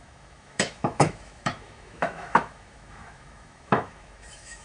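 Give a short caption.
Metal corner clamps and a wooden frame being handled on a wooden workbench: a run of irregular sharp clinks and knocks as the clamps are set down and fitted onto the frame's corners.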